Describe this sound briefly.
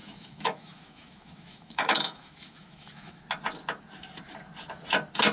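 Sharp metallic clicks and clinks of hand tools and metal parts being handled while a new bearing is fitted to the conveyor's drum shaft.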